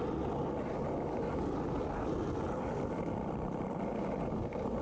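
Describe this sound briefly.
Skateboard wheels rolling over asphalt with a steady rumble.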